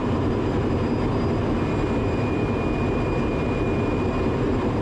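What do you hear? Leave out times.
Steady drone of a ship's engine-room machinery running: a constant low rumble and hiss, with a faint thin whine that comes and goes.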